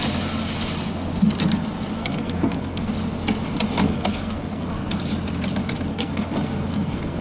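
A machine engine drones steadily, with scattered knocks and clanks from steel wheelbarrows being pushed and tipped on the wet concrete slab, loudest just before one and a half seconds in and in a cluster about three and a half seconds in.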